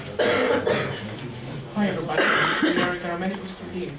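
A person coughing twice, sharply, about half a second in and again about two and a half seconds in, with a little low voice sound between.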